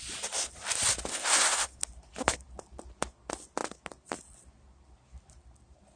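Close rustling of a fabric blanket for about two seconds, followed by a run of sharp clicks and crackles that thin out.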